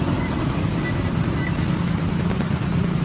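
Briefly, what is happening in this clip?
Steady low rumble of motor vehicles running in the distance.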